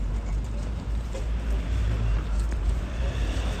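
Outdoor road noise: a steady low rumble of vehicles moving slowly on the road, with no single loud event standing out.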